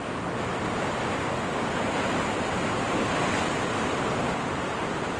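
Ocean surf washing over rocks on the shore: a steady rush of water.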